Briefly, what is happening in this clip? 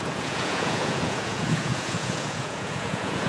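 Ocean surf washing on a beach.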